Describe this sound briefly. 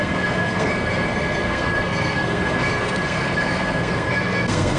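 Steady machinery drone aboard a warship.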